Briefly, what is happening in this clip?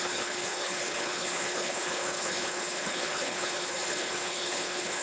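Loud steady machinery noise on a car ferry's enclosed vehicle deck: a constant hissing rush like large ventilation blowers.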